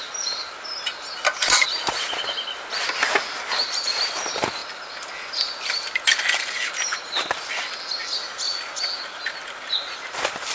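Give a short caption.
Camping gear being handled and packed in snow: two sharp knocks early on.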